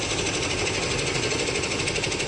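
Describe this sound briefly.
Helicopter running steadily.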